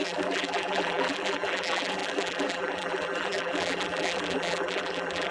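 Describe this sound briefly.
The rear cars of a mixed freight train (tank cars, an autorack and flatcars) rolling past on steel rails: a steady, unbroken wheel-and-rail noise.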